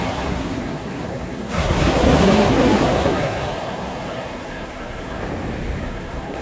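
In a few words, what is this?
ocean surf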